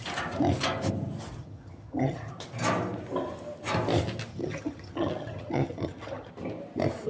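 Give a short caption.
Domestic pig grunting over and over, short grunts in quick succession.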